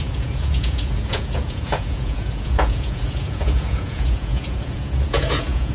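Light crackling from a hot wok on a gas stove, over a low steady rumble, broken by a few sharp clicks and knocks of kitchenware and the stove being handled; the loudest click comes about 2.5 s in.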